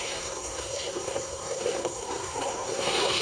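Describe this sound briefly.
Electric motors and gear trains of RC scale crawler trucks whining steadily as they crawl over rocks and roots, with scattered clicks and knocks of tyres and chassis on rock.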